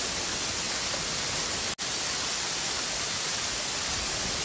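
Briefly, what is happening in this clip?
Waterfall: a steady rushing hiss of falling water.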